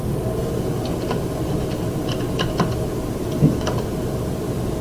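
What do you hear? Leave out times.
Typing on a computer keyboard: irregular runs of keystrokes, a few of them louder, over a steady low background hum.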